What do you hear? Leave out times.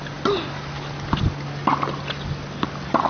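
Tennis ball being struck with a racket and bouncing on a hard court.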